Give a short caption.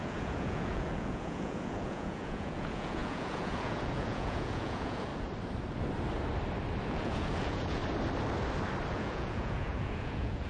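Ocean surf breaking and washing through the shallows, with wind buffeting the microphone.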